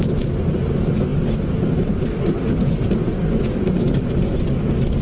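Steady road and engine noise inside a Mitsubishi Mirage's cabin while driving along, a deep, even rumble with no change in pace.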